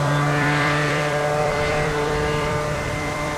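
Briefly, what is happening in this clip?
An engine running steadily at a constant speed.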